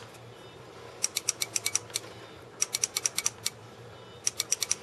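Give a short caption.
Electro-etcher's cotton-swab electrode tapping on a stencil laid over a stainless steel knife blade, making sharp clicks.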